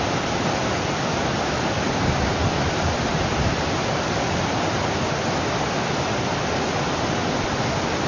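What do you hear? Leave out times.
Steady rush of a creek's running water.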